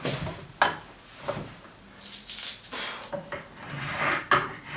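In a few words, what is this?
spokeshave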